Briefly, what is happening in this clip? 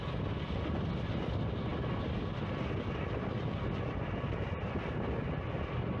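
Loud, steady rumble and rush of a moving pace vehicle running alongside a power move of EMD SD90/43MAC diesel locomotives, with wind on the microphone and faint steady hums.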